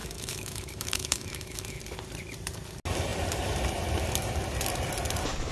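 Small fire of dry twigs crackling, with scattered sharp pops. About three seconds in it cuts abruptly to a louder steady rustling noise with handling knocks, the loudest near the end.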